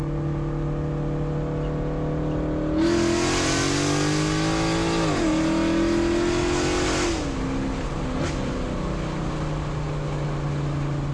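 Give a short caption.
Ford Mustang GT's 5.0 Coyote V8, straight-piped through long-tube headers, an X-pipe and no mufflers, droning at a steady cruise.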